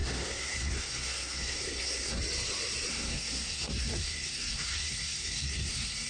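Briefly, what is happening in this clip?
Outdoor ambience: a steady high hiss.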